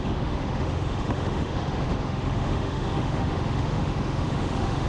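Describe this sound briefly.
Royal Enfield Classic's single-cylinder engine and exhaust running steadily at a constant cruising speed, heard from the handlebar, with wind and road noise over it.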